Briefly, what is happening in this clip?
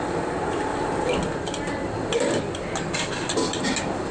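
Chopsticks and bowls clinking and knocking as noodle soup is served out of a steel pot: a few sharp clinks over a steady background rumble.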